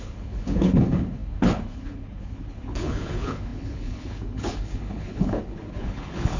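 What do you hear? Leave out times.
Irregular knocks and thuds.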